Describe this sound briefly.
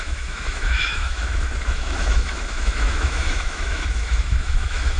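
Wind buffeting the action camera's microphone with a heavy low rumble, over the scraping hiss of a snowboard sliding and carving on hardpack snow.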